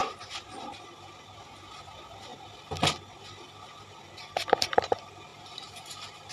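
Handling noises from swapping piping bags on a stone counter: a rustle near the start, a single knock about three seconds in, and a quick run of five or six clicks about four and a half seconds in. Under it is a faint steady hum.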